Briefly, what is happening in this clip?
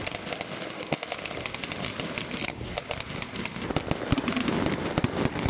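A multi-shot firework barrage fired from the ground, letting off a dense, rapid run of bangs and crackling bursts with hardly a pause.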